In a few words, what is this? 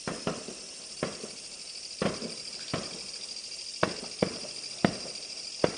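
fireworks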